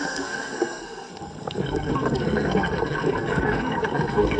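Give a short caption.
A scuba diver breathing through a regulator: a short hiss on each inhalation.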